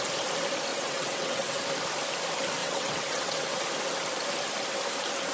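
Mountain stream water running steadily over rocks, a continuous even rush.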